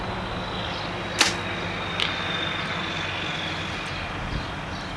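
Compound bow shot: a sharp snap of the string on release about one and a half seconds in, then a fainter smack of the arrow striking the target at 60 yards just under a second later. A steady low vehicle hum runs underneath.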